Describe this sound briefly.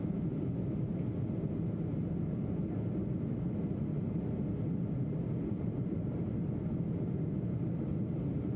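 Steady jet airliner cabin noise, the engines and the rushing air heard from a window seat inside the cabin.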